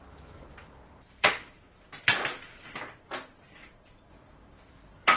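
Kitchen items being handled and set down on a tray and countertop: a series of sharp knocks and clinks in a quiet room, loudest about a second in, about two seconds in and near the end.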